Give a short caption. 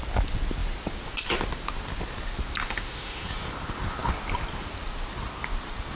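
Close-up eating sounds of fufu eaten by hand: scattered wet mouth clicks and smacks as she chews, with fingers working the sticky fufu in peanut soup.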